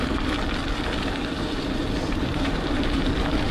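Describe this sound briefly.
Mountain bike riding down a forest trail: a steady rumble of tyres rolling over the ground and the bike rattling, with wind on the camera microphone.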